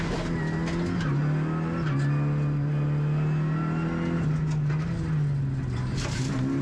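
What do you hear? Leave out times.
Renault Clio Rally5's turbocharged four-cylinder engine, heard from inside the cabin, pulled hard through the gears.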